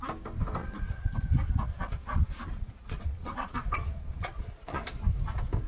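Chickens clucking intermittently, with scattered light clicks and knocks.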